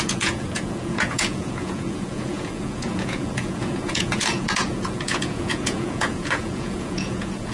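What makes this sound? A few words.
circuit breaker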